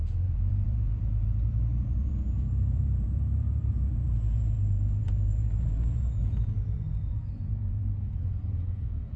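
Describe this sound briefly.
Double-decker bus heard from inside on the upper deck: the engine and drivetrain rumble steadily.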